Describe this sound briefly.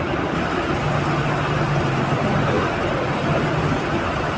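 Steady background hum and hiss of a room with a machine-like drone.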